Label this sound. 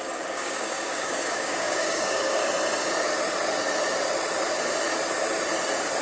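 hair dryer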